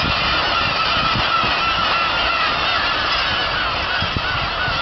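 A large colony of black-tailed gulls calling continuously, many birds' short cries overlapping into one dense chorus.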